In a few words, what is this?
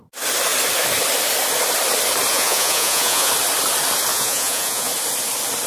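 rushing noise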